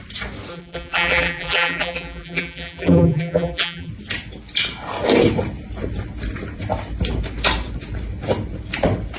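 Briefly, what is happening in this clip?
Close-miked eating sounds: a metal spoon clinking and scraping in a plastic dessert tub, with wet chewing and slurping of a fruit and taro-ball dessert, in irregular bursts.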